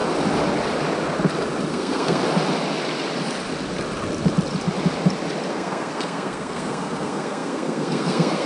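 Small waves breaking and washing up a shingle beach, a steady surf noise with wind on the microphone. A few short clicks stand out about one and a half seconds in and again around the middle.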